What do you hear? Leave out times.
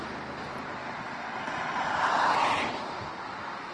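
Highway traffic going past close by: two vehicles pass.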